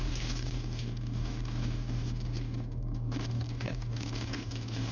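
Plastic packaging crinkling as it is handled at close range, with a single sharp click about three and a half seconds in, over a steady low hum.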